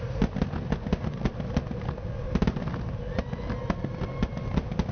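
A field of IndyCar racing engines, ethanol-fuelled Honda 3.5-litre V8s, firing up and being blipped on pit road. A dense low rumble is broken by sharp, irregular pops and cracks from the exhausts.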